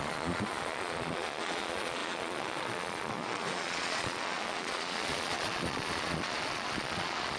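Small sea waves washing in and breaking over shoreline rocks, swelling to a splash about four seconds in, with wind buffeting the microphone now and then.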